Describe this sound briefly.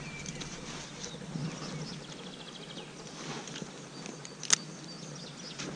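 Outdoor ambience with faint bird chirps.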